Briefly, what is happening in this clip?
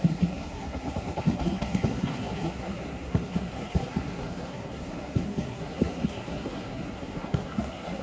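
Taiwan Railway tilting express electric multiple unit running along the platform: its noise swells as it arrives.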